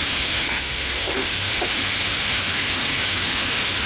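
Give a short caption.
Vinegar-soaked sliced red onions sizzling steadily in hot oil in a frying pan, with a few light knocks against the pan.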